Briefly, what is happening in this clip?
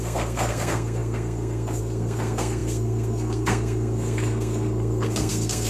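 Dogs playing on a wood floor: scattered clicks and scrabbles of claws and paws, with light knocks against a wire crate, over a steady low machine hum.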